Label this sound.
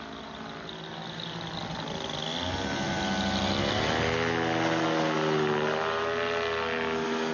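paramotor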